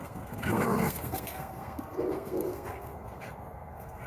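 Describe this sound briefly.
Dogs vocalizing in rough play: several short, low grumbles.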